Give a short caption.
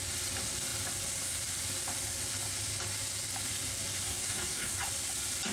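Vegetables and meat sizzling steadily as they are stir-fried in a frying pan, with a wooden spatula scraping and tapping against the pan in frequent short clicks.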